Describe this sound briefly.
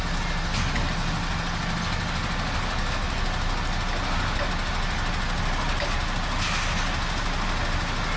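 Truck engine running steadily at low speed as a low multi-axle boat trailer is backed slowly across grass.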